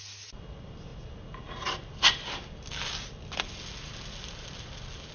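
Soufflé pancakes sizzling in a frying pan, a steady hiss that starts suddenly, with a few quick scrapes and taps of a spatula against the pan between about one and a half and three seconds in.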